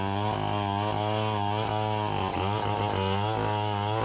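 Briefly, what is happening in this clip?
Two-stroke chainsaw running at high revs under load, ripping lengthwise along a santol log; its note wavers steadily as the chain bites.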